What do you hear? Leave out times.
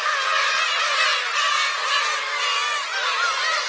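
A colony of black-tailed gulls calling, many birds at once in a dense, overlapping chorus.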